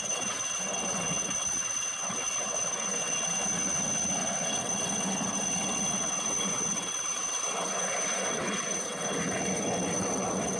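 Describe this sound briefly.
Aérospatiale SA 315B Lama helicopter's Turbomeca Artouste IIIB1 turboshaft running at flight power with a steady high-pitched whine, over the rush of the rotors as the helicopter hovers and flies.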